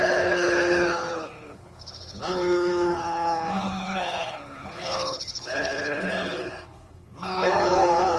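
Sheep bleating: a series of about five drawn-out bleats, each one to two seconds long.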